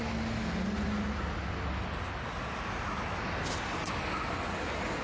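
Steady low rumble of road traffic, with a short engine hum in the first second and two brief clicks a little past halfway.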